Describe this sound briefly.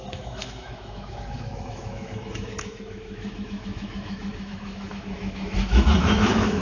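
A passing truck.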